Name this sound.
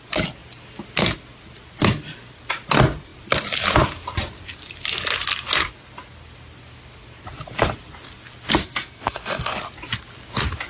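slime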